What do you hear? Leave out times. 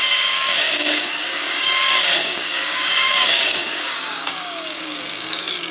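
Wood being worked by hand in repeated back-and-forth strokes, like sawing, broken by a few sharp knocks.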